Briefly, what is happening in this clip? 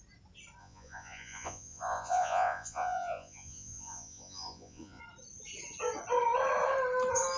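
A rooster crowing faintly several times.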